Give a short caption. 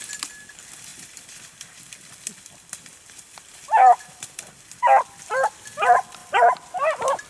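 Beagles baying in short, chopped barks as they run a rabbit's track.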